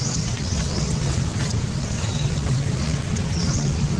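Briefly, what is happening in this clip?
Outdoor ambience.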